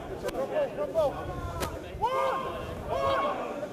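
Rugby players shouting calls at a distance over open-air crowd noise. A couple of sharp cracks come about half a second and nearly two seconds in.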